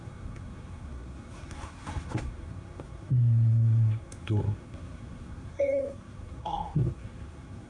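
A man's low wordless hums, one held for nearly a second, with a few shorter ones after it. Before them come a few light clicks and a knock as a tablet in its cover is set down on a desk.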